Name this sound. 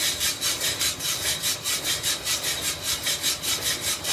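coffee roaster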